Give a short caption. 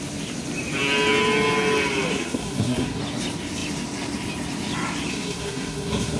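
Cattle mooing.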